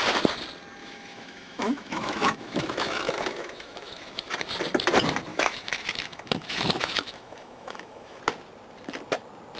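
Camera handling noise: irregular rubbing, crackling and knocks as the camera is carried and moved, then a few sharp clicks as it settles.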